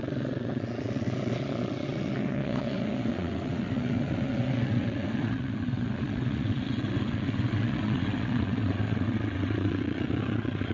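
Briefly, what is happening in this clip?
Small motorcycles pulling carts loaded with oil palm fruit bunches, their engines running steadily at low speed under load.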